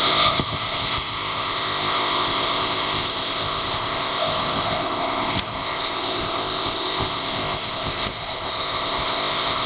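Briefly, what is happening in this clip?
Dirt bike engine running under way.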